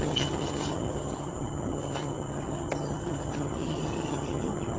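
Steady, high-pitched drone of insects, made of two continuous thin tones, one above the other. A couple of light clicks sound about half a second and three seconds in.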